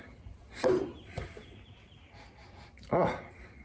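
Beer pouring from a can into a glass, trailing off in the first moments, then a single sharp knock about a second in.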